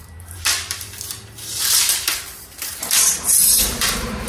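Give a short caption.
A window screen frame and its mesh being handled on a concrete floor, with scattered taps, clicks and rustles as the frame is shifted and the spline is pulled from its channel.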